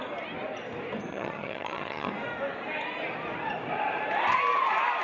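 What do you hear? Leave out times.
Basketball dribbled on a hardwood gym floor during play, under a steady mix of crowd and player voices calling out in the gym.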